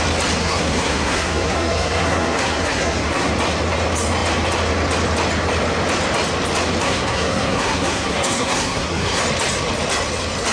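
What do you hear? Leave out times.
Taiwan Railway R100-series diesel-electric locomotive running as it pulls a freight train out. A long string of freight wagons follows, rolling past steadily, wheels clattering over the rail joints.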